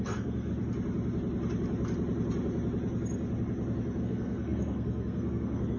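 A steady low mechanical hum from a running motor or appliance. Over it come a few short, very high chirps from a marmoset and a few light clicks as it climbs the wire cage.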